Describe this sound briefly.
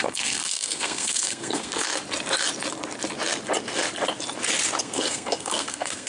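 Close-miked chewing and biting of a lettuce wrap filled with grilled tilapia. The crisp lettuce crunches in quick, irregular runs of small clicks.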